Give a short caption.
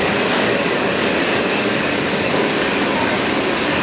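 Commercial kitchen noise.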